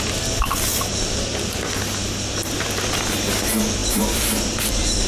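Newspaper handled and folded: scattered small clicks and knocks, then a burst of paper rustling a little before the end as the sheets are folded, over a steady low hum.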